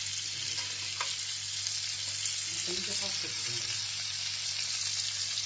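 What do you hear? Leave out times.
Tandoori-marinated chicken drumsticks sizzling steadily as they shallow-fry in oil and butter in a cast-iron skillet, while they are turned over in the pan.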